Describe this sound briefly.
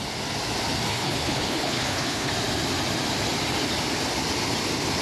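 Waterfall: a steady rush of falling water.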